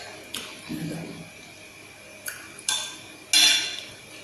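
A few sharp clicks and clinks of tableware against a ceramic plate, the loudest about three and a half seconds in, with a brief low hum of voice about a second in.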